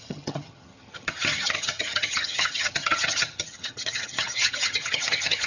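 Dressing being briskly stirred in a stainless steel mixing bowl, the utensil scraping and clinking against the metal sides. A few light knocks come first, then a fast, continuous stirring starts about a second in.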